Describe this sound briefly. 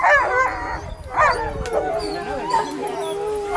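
Several Alaskan Malamute sled dogs howling and barking together: a long wavering howl held under repeated short barks and yips.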